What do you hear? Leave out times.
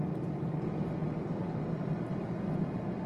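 Volvo diesel engine of a 1997 Steyr SL 12 high-floor bus running under way, heard from inside the passenger cabin together with road noise.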